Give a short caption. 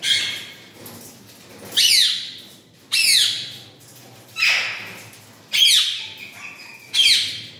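Indian ringneck parakeets calling over and over in loud, harsh squawks.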